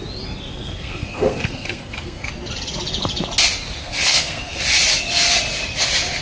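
A short hand broom swept over a bare-earth yard in a run of swishing strokes, about six of them, starting about three and a half seconds in. Before that there are faint animal calls.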